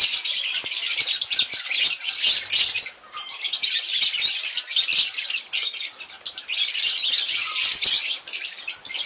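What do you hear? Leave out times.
A flock of masked and Fischer's lovebirds chattering: many shrill, high-pitched calls overlapping almost without pause, dropping off briefly a couple of times.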